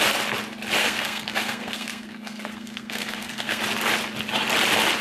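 Plastic poly mailer bags crinkling and rustling in irregular bursts as they are pulled open and handled, over a faint steady hum.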